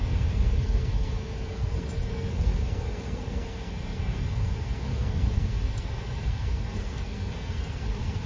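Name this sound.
car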